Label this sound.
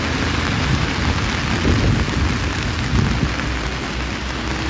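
rain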